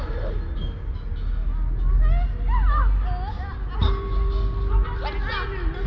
nachmittags kinderstimmen am spielplatz
soundmap nrw:
social ambiences, topographic fieldrecordings
weddinger strasse, city spielplatz